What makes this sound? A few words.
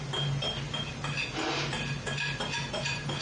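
dishes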